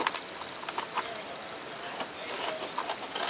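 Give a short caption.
Hands handling a foam-board cutout against foam board and taped paper.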